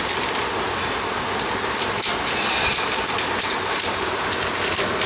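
Rubik's cube being turned quickly by hand: irregular plastic clicks and clacks as the layers are twisted, with one louder clack about two seconds in, over a steady faint hiss.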